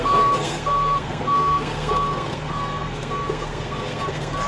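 Vehicle backup alarm beeping in an even rhythm, a single-pitch beep about every 0.6 seconds, over a steady low hum.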